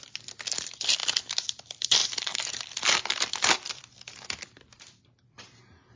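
Plastic trading-card pack wrapper crinkling and tearing as it is ripped open by hand: a dense crackle that dies down about five seconds in.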